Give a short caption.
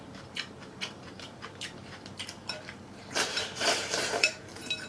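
Wooden chopsticks clinking and scraping against a porcelain bowl while instant noodles are eaten, with short noisy slurps in between.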